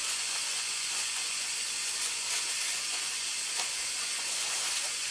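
Gas stovetop burners alight under a kettle and a pan: a steady hiss, with a few faint crinkles from a plastic tortilla bag being handled.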